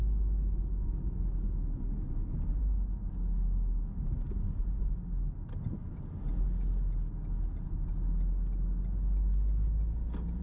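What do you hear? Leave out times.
Car being driven: a steady low rumble of engine and road noise, with the engine note rising and falling as the car speeds up and slows down, and a few faint clicks.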